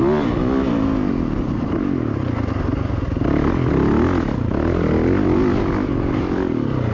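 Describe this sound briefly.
Yamaha YZ450FX's single-cylinder four-stroke engine, heard from on the bike as it is ridden around a motocross track. It revs up and falls back over and over as the throttle opens and closes through corners and jumps.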